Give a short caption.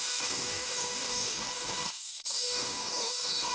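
Angle grinder cutting off steel bolts that stick through a truck's frame rail, throwing sparks.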